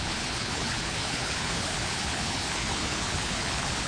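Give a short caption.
Steady rushing noise that rises slightly in level, with a few faint ticks scattered through it.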